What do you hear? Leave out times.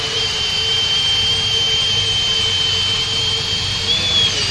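Quadcopter's electric motors and propellers whining steadily in flight, the high-pitched whine wavering in pitch now and then.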